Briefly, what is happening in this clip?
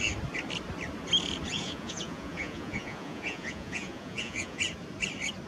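California thrasher singing: a long, varied run of short phrases of quick notes, with brief gaps between the phrases.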